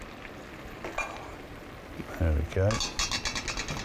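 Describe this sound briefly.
Cooked peas and their water tipped from a pan into a metal colander, with a faint splashing hiss.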